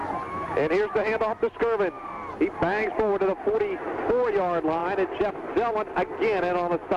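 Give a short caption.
Voices talking throughout, with no pause.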